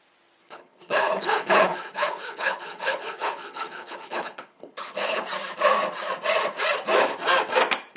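Hacksaw cutting through a 3/8-inch square wooden dowel with quick back-and-forth strokes. The sawing starts about a second in, stops briefly about four and a half seconds in, and grows faint near the end.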